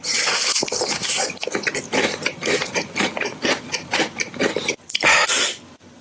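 A person chewing a white square block of food right at the microphone: a dense run of wet clicks and crackles from the mouth, with two short hisses, one near the start and one about five seconds in.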